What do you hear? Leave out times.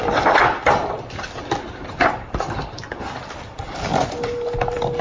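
Picture book being handled and its pages shifted.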